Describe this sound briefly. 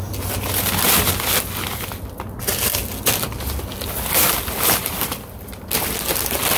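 Full paper yard-waste bags of shredded leaves being lifted and dropped into a trailer bed. Stiff paper crinkles and rustles.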